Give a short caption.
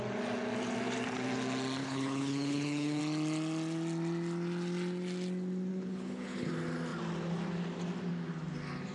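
W Series Tatuus F3 race cars with turbocharged four-cylinder engines, accelerating past at full throttle.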